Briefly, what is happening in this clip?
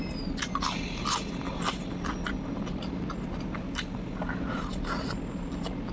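Eating sounds of someone chewing shrimp and rice eaten by hand: mouth clicks and lip smacks that come in small clusters, over a steady low hum.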